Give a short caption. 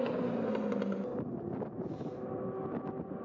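Super Formula race cars' turbocharged 2.0-litre four-cylinder engines running on track.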